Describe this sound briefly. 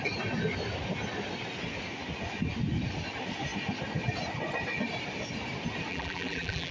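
Passenger coaches of an Indian express train running past close by at speed: a steady rolling rumble and rattle, with the wheels clacking irregularly over the rail joints.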